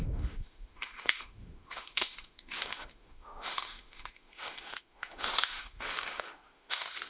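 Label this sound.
footsteps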